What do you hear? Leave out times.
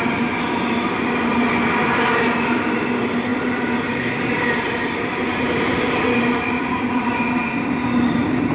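Intermodal freight train's container wagons rolling past close by: a steady, loud rumble of steel wheels on rail, with a held hum of steady tones running through it.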